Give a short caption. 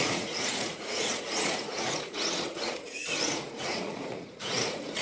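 A small RC drift car's electric motor and gear drivetrain whirring, surging and easing with the throttle, with its tyres sliding and scrubbing on a hardwood floor. The throttle briefly lets off a couple of times.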